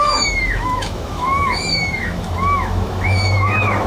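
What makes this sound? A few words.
kitten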